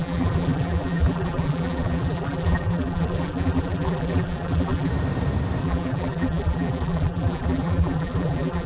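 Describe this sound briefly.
Steady rumble and rush inside the driving cab of a TGV Atlantique high-speed train running at speed, with a faint steady high tone over it.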